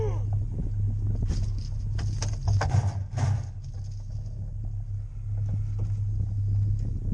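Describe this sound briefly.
A boat's motor running steadily.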